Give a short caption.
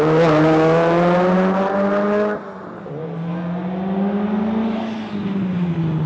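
Mitsubishi Lancer Evolution VIII rally car's turbocharged four-cylinder engine revving hard at racing pace, its pitch repeatedly climbing as it accelerates and dropping at gear changes and braking, over several passes.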